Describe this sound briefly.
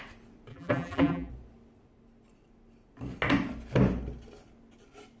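Plywood boards being set down, picked up and slid against each other on a cutting mat: about ten sharp wooden knocks with short scrapes between them, over a faint steady hum.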